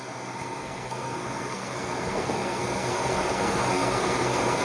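Steady mechanical hum and hiss, with a low drone and a fainter higher whine held throughout, growing gradually louder.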